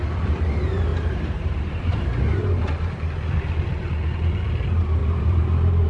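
Vehicle engines running close by, a steady low rumble of idling and slow-moving traffic.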